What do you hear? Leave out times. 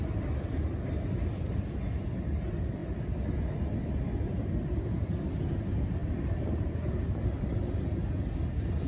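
Freight cars of a mixed manifest train rolling past: a loud, steady low noise of steel wheels running on the rails.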